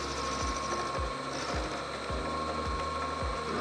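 Vertical milling machine spindle running at about 500 RPM with a 3/8-inch end mill cutting a 1911 pistol frame's tang in a beavertail fixture: a steady whine with a low knock repeating about twice a second.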